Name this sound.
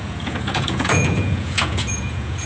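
knocks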